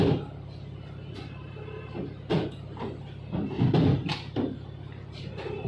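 Car door handle pulled and the latch releasing with a loud clunk a little past three and a half seconds in as the hatchback's front door swings open. A few other sharp knocks come before it.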